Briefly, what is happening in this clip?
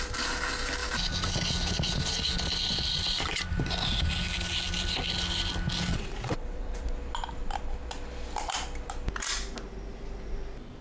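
Sped-up clatter of a metal ice cream scoop scraping and chipping at hard-frozen gelato in a metal tray: a dense, unbroken run of scrapes and clicks.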